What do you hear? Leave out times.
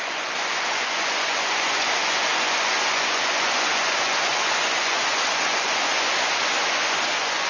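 Heavy rain and rushing floodwater.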